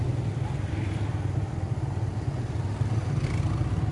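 A motorcycle's engine running steadily while riding, heard from the rider's seat, with road and wind noise over it.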